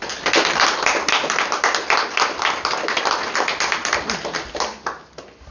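Small audience applauding, starting suddenly and dying away near the end.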